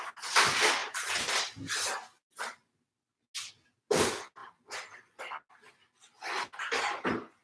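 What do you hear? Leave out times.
Scattered knocks and rustling noises from off-camera as someone searches for and fetches a yoga block, in irregular bursts with short gaps between.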